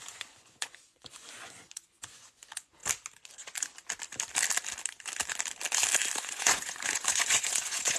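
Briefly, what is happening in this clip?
Plastic wrappers of Panini Mosaic football card packs being handled and torn open. A few light taps and rustles come first.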